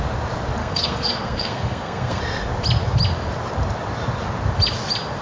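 A small bird chirping in short, sharp notes that drop in pitch, in quick groups of three, then two, then two, over a steady low rumble.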